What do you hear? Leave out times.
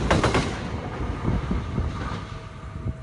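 Wheels clacking over rail joints.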